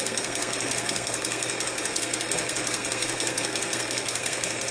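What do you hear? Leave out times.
Singer 237 sewing machine running at full speed, its needle stitching through paper with a rapid, even clatter of about 666 stitches a minute over a steady motor hum.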